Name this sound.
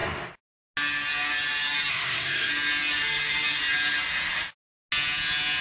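hammer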